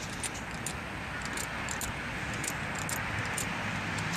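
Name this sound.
ambient noise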